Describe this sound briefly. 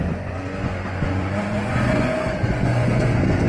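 A 4x4 pickup truck's engine running under load as it climbs a loose chalk slope, its note shifting in steps and growing louder.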